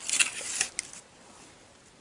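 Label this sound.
rustling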